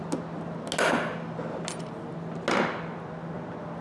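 A few sharp metal clicks as the snap ring is taken off a Craftsman ratchet head with snap-ring pliers and the parts are laid on the bench. The two loudest come about a second in and near three seconds.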